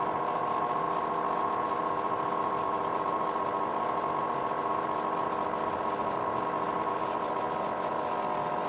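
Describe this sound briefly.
Air compressor running with a steady, even hum, supplying air to a paint spray gun.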